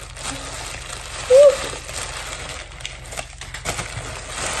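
Soft rustling and crinkling of packaging being handled and opened, with scattered small clicks. One brief hum from a woman's voice about one and a half seconds in is the loudest moment.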